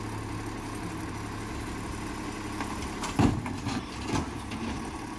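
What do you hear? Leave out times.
Automated side-loader garbage truck's engine running, revving up for two longer stretches while its hydraulic arm lifts and empties a recycling cart, with about five loud bangs as the cart is shaken and set down.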